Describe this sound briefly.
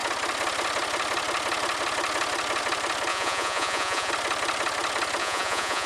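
1966 Ford 4000 tractor's three-cylinder diesel engine running with a steady clatter.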